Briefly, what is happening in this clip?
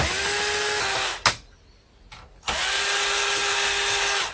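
Bosch cordless drill-driver backing out the heatsink screws in two steady runs.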